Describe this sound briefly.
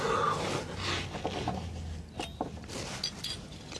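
Clicks, knocks and scrapes of hands working at a car's fog lamp and its wiring plug behind the front bumper, broken by several short groan-like vocal sounds.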